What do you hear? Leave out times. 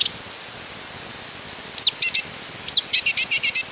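Great tit calling.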